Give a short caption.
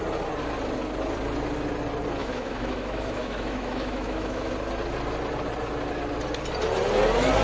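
MTZ 820.2 tractor's four-cylinder diesel engine running under load while pulling a plough, heard from the cab.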